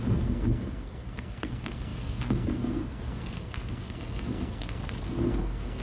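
Gloved hands squeezing and crumbling powdery turquoise-dyed gym chalk mixed with plain gym chalk: soft crunches in three bursts, near the start, around the middle, and near the end, with small crackles between. A steady low rumble runs underneath.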